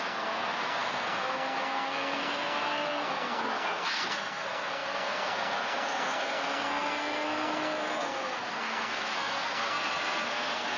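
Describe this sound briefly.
Busy road traffic with semi-trucks passing: diesel engines and tyre noise.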